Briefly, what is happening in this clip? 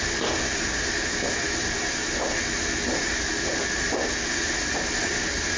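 Fog machine running: a steady hiss with a faint high whine as fog is pushed through a homemade ice-cooler fog chiller.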